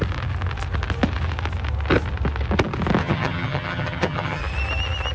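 Aerial fireworks going off in a display: irregular bangs and crackles over a steady low rumble, with a wavering whistle near the end.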